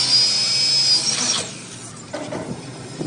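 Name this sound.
power drill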